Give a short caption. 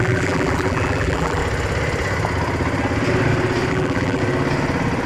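Dirt bike engine running at low revs as the bike creeps over rocks, the throttle rising and easing off.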